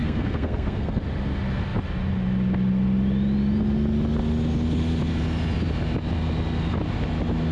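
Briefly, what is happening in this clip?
Twin-turbocharged Nissan 350Z's V6 engine under way, revs rising and falling over and over through a run of corners, with faint high whines that climb and fall with it.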